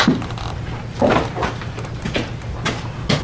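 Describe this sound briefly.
A few faint, irregular clicks and knocks from handling a rifle scope, its elevation turret being turned by hand.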